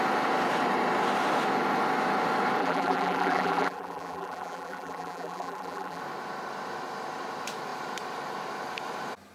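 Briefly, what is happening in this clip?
Liebherr FKv 502 fan-cooled drinks fridge running with a steady hum. Several sharp knocks and a short clatter come from the cabinet being handled.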